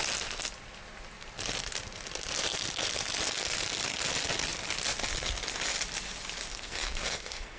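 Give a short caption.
Clear plastic bag of packaged clothing crinkling and rustling on and off as it is handled, with a few sharp clicks.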